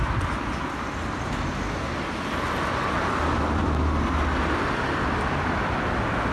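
Steady outdoor background rumble of distant vehicles, with a low hum that swells slightly around the middle.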